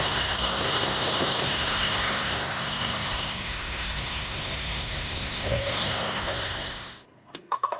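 Garden hose spray nozzle spraying water, a loud steady hiss that stops abruptly a little before the end, followed by a few faint clicks and rattles.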